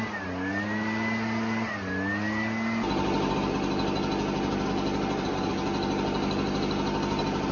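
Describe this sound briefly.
Gas-powered leaf blower engine running hard.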